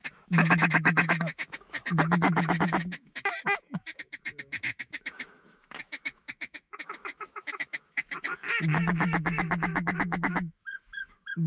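Duck call blown at incoming ducks: several long runs of fast, evenly repeated quacking chatter with scattered single notes between them, then a few short high peeps near the end.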